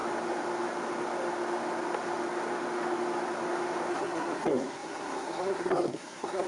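Two loud knocks about a second and a half apart, the first about four seconds in, with a fainter one after, over a steady hum.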